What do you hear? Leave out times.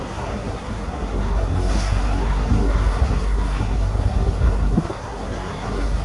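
Wind buffeting the microphone in uneven gusts, over the steady running noise of a small boat moving on the water.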